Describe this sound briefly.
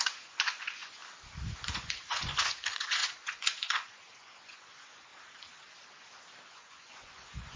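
Snack bag of corn chips crinkling as the chips are shaken out into a glass bowl.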